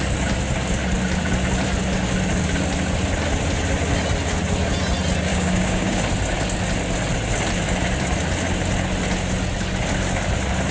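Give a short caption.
Kubota DC70 Plus rice combine harvester running steadily as it works through the paddy: a constant diesel engine hum with machinery noise over it.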